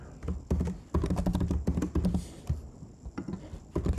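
Typing on a computer keyboard: quick runs of keystrokes, then a pause of about a second before a few more keystrokes near the end.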